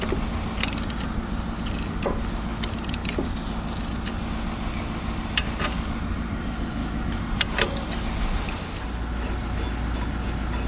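Cat 225DLC excavator's diesel engine running steadily at idle, with scattered metal clinks and knocks from work at the bucket linkage. About nine seconds in, the low rumble grows as the arm starts to move.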